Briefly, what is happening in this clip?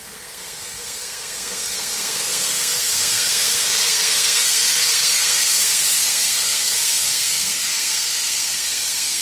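Beyer Peacock 2-4-0T steam tank locomotive hissing loudly as steam vents around its cylinders.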